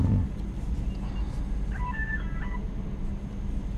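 A man's voice trailing off on a falling syllable, then a pause filled by a steady low electrical hum, with a faint, brief cluster of high tones about two seconds in.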